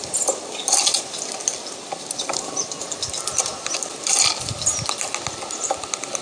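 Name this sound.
birds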